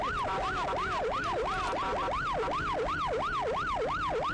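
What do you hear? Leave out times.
Police car siren in a fast yelp, its pitch swinging rapidly up and down, loud and continuous.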